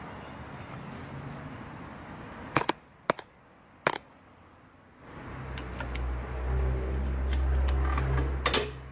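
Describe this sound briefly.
Scattered sharp metallic clicks and taps from the Kia Bongo III's rear drum brake shoes and springs being handled on the backing plate, over a steady background hiss.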